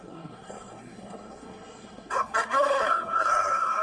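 A rooster crows: a couple of short sharp notes about two seconds in, then one long held crow. Faint background chatter can be heard before it.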